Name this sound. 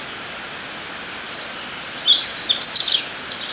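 bird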